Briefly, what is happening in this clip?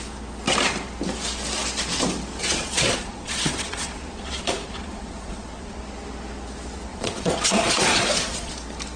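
Salad greens and their plastic packaging being handled: crisp romaine and mixed leaves rustling and crackling against a plastic container, in irregular bursts.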